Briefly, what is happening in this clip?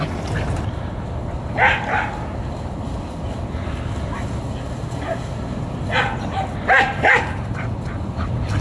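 A dog barking in short, separate barks.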